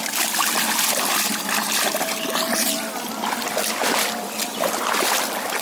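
Water dripping and splashing from a heavy, mud-laden cast net as it is hauled out of a shallow pond, with scattered splashes and squelches of feet wading through water and mud.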